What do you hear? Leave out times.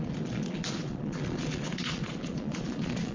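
Plastic packaging crinkling and crackling as it is handled and pulled open, with a few sharper crackles.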